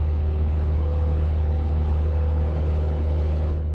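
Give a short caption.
Engine of a motorized outrigger boat (bangka) running steadily under way with a deep, even drone.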